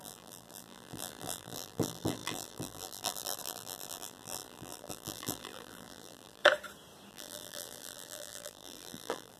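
Bristle paintbrush stroking and dabbing oil paint onto a canvas: a quick run of short brushing strokes, with a sharp click about six and a half seconds in.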